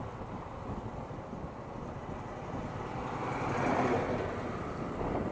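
Motorcycle riding on a road: engine and road noise mixed with wind rumbling on the rider's microphone, with a swell in the noise about three and a half seconds in.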